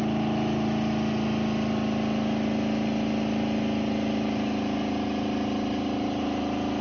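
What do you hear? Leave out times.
Freshly rebuilt Volvo Penta 5.7 V8 marine engine running on a test stand.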